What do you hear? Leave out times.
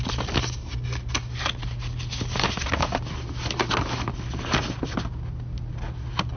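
Thin folded paper leaflet being unfolded by hand, rustling and crinkling in irregular bursts.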